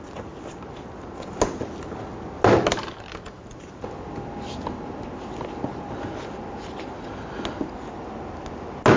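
Sharp plastic clicks and snaps as push-type plastic retainer clips are pried out of a car's bumper and splash shield with a trim tool. There are two snaps in the first three seconds and another near the end, with faint handling ticks between them.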